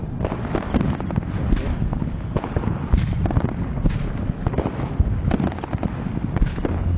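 Aerial fireworks going off: a dense, unbroken run of bangs and crackles, several a second, from rockets bursting overhead.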